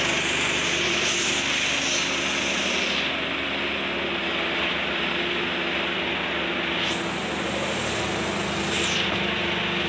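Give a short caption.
Stainless-steel vibro sifter running steadily: a constant machine hum and rattle from its vibrating drive while fine powder pours out of the discharge spout.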